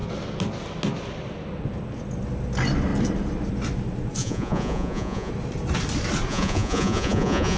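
Hammer blows, about two a second, stopping about a second in; then a rattling, scraping clatter of material being handled, loudest near the end.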